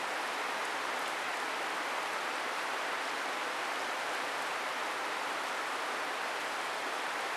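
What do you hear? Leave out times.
Steady rain falling, an even hiss that holds without break or change.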